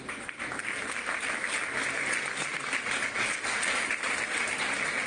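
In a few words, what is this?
applause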